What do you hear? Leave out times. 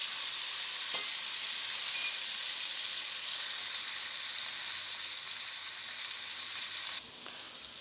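Mixed vegetables sizzling in hot oil in an aluminium pan, stirred with a spoon.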